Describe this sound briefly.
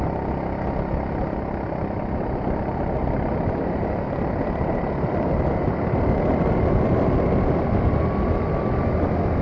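Four-stroke engine of a Sodi RT8 rental kart running at speed, heard from onboard. Its pitch rises and falls as the throttle is worked through the corners.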